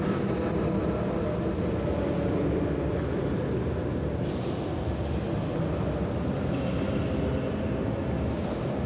The Jacobins, a Dominican monastery built in 1229, is an exceptional testimony to southern gothic design. This brick architecture uses the same principles developed for the cathedrals of the kingdom of France.
massive huge reverb captation : Zoom H4n